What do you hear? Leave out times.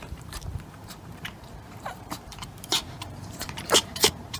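A Pomeranian licking and smacking its lips.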